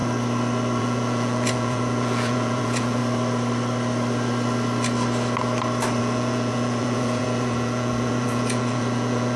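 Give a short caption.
Small pointed scissors snipping into a fabric seam allowance, clipping it up to the seam: scattered short snips.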